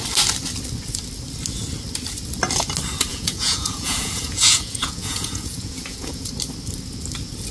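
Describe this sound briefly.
Chewing and crunching with scattered small clicks of utensils against a dish, as cooked bamboo shoots are eaten.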